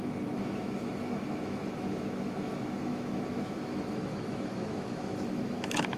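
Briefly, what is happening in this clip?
A steady low machine hum.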